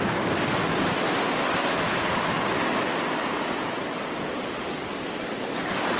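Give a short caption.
Sea surf breaking and washing up a sandy beach.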